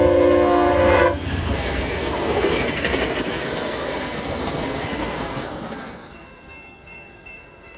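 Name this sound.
passenger train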